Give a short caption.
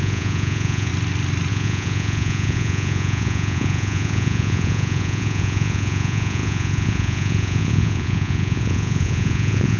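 Petrol-engine inflator fan running steadily, blowing cold air into a hot-air balloon envelope lying on the ground.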